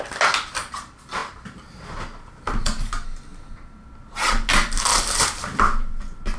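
Handling noise of trading cards and a small cardboard card box: scattered clicks, rustles and light knocks, busiest from about three seconds in and again in the second half.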